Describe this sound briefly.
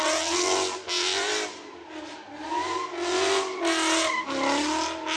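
Ford Mustang spinning its rear tyres in a smoky drift.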